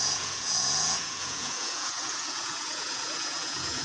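Suzuki Mehran's carbureted three-cylinder engine idling as it warms up after a carburetor service, its mixture not yet set. Two short rising surges come in the first second, then it settles into a steady idle.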